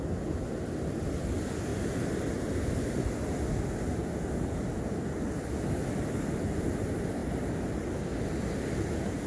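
Steady wash of ocean surf breaking on the beach, with wind noise on the microphone.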